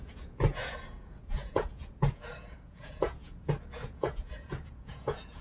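Sneakered feet landing on an exercise mat during plank jacks: a quick tap each time the legs jump apart and back together, about two a second.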